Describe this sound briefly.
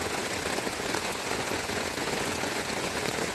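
Heavy rain falling steadily on a rice paddy and the trees around it, a dense even hiss.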